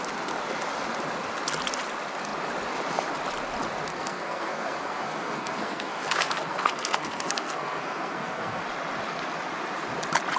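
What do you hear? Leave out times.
Shallow, rocky river running steadily, with scattered short splashes and knocks close by as a freshly caught brook trout is handled in a landing net and let go into the water.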